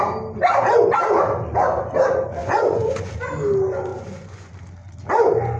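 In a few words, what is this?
dog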